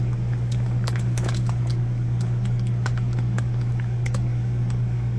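Scattered light clicks and crinkles of a clear plastic bag being handled as it is held up, over a steady low hum.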